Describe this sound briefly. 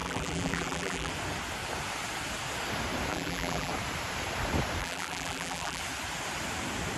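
Steady roar of floodwater rushing through the Trị An hydropower dam's open spillway.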